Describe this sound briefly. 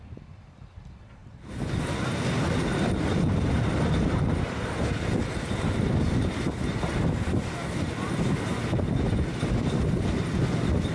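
Hamburg S-Bahn electric train running past close by, its wheels rumbling on the rails with a thin high whine over the top.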